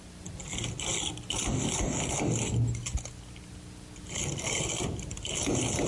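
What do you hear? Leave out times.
A long push-type screwdriver driving screws into a brass door-latch faceplate set in a wooden door edge.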